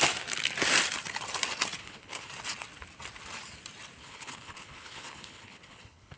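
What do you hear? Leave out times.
Dry eucalyptus leaf litter crunching and rustling as a hand pushes through it to pick mushrooms, in irregular bursts.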